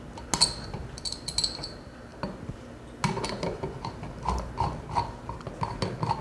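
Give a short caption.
Phillips screwdriver backing out the mounting screws of a porcelain pull-chain lamp holder on a ceiling box: faint metal clicks and scrapes, a few light clinks early on.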